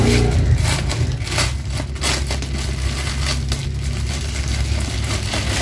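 Plastic shipping mailer crinkling and crackling in a series of short, irregular rustles as hands grip it and work scissors into the plastic.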